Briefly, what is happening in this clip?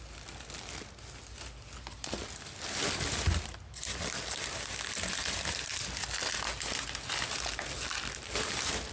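Box packaging being opened and handled: cardboard flaps, plastic air-pillow packing and wrapping paper crinkling and rustling in irregular bursts.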